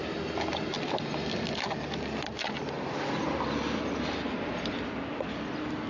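Clear plastic container and lid handled with gloved hands: a few sharp clicks and taps, over a steady low rumble.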